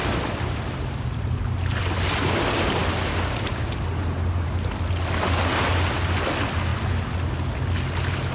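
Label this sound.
lake waves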